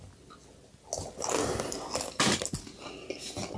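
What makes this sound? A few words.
paper wrapper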